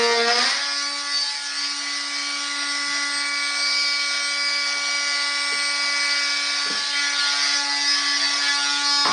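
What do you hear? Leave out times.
Handheld power tool running continuously on the hardwood floorboards, a steady buzzing hum whose pitch shifts as it works. There are a few sharp knocks.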